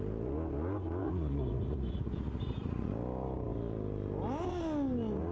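Motorcycle engines revving, their pitch climbing and falling again several times, with more than one engine revving at once near the end.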